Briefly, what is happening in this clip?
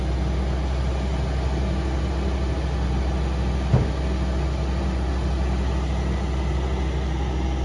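Takeuchi TB257FR compact excavator's diesel engine running steadily as the machine digs soil, with a single sharp click late on.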